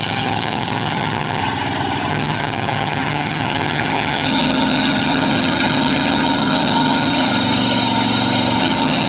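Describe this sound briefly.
Walk-behind power tiller's small engine running steadily while it tills a flooded paddy field.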